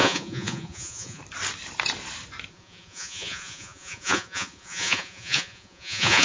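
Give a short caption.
Handling noise: irregular rustling and crinkling as a decorated clay pot with plastic foliage is turned and adjusted on newspaper, with a few sharp taps.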